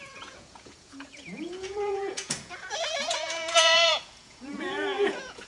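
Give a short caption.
Goats bleating: about four wavering calls.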